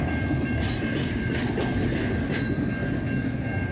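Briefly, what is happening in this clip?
Freight train cars rolling past, wheels clicking over rail joints over a steady rumble. A steady high-pitched ringing tone runs underneath.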